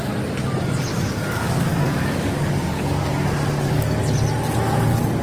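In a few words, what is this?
engine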